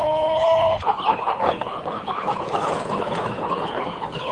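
Backyard hens clucking and calling, many short calls overlapping. The first second carries a steady held tone that cuts off suddenly.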